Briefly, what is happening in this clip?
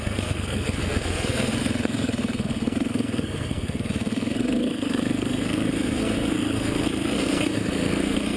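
KTM trail bike engine running hard over rough ground, its pitch rising and falling as the rider works the throttle and gears.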